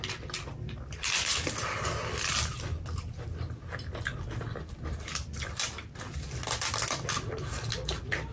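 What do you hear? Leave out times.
Close-miked eating by hand: chewing and lip smacking, with fingers squishing rice into curry on plates in many short wet clicks.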